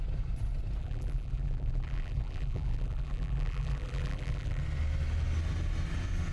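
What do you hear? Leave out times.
Engine and road noise inside the cabin of a tempo traveller van driving slowly downhill, a steady low engine hum under tyre and road rumble.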